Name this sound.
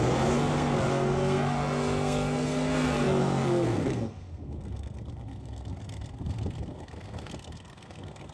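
drag car engine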